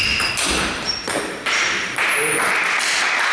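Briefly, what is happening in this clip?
Table tennis rallies: the ball clicking off the bats and bouncing on the table in quick strokes.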